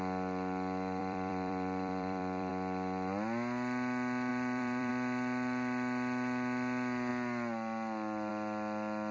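DLE-35RA single-cylinder two-stroke gas engine turning an APC 18x12 racing prop at high throttle on a test stand. Its pitch steps up about three seconds in, holds for about four seconds, then eases back a little.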